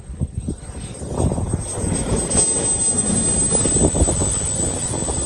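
JetCat model jet turbine of a Carf BOLT RC jet, with a steady high whistle at low power as the model lands. A rough low rumble grows louder about one and a half seconds in as it touches down and rolls out across the grass.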